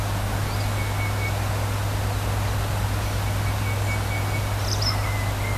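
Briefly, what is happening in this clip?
Steady rush of a large waterfall recorded on a stereo microphone, with birds singing over it in short high chirps and trills.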